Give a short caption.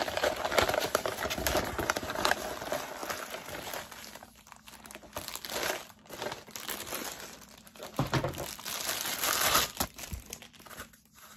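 Tissue paper in a shoe box rustling and crumpling as it is pushed aside and a slide sandal is lifted out.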